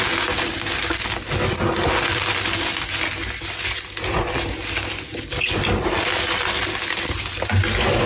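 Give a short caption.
Hands squeezing and crumbling a heap of pink-pigmented gym chalk: soft powdery crunching of chalk lumps breaking apart, with a few sharper cracks.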